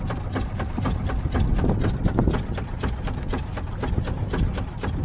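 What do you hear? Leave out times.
Small fishing boat's engine running under way, with a rapid, even knocking beat over a low rumble.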